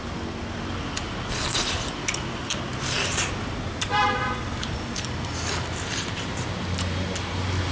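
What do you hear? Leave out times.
Eating noises from someone shovelling rice and stew from a bowl with chopsticks: short slurps, chewing and chopstick clicks.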